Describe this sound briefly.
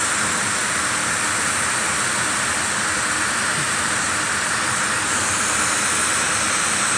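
Hot air rework station blowing a steady hiss of hot air onto a flux-covered MacBook logic board while a small component is heated for removal. The tone of the hiss shifts slightly a couple of times.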